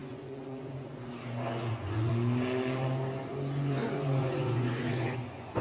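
Aircraft engine droning at a steady pitch that bends up and down as the plane dives toward the sea, cut off by a single sharp bang of the impact with the water near the end.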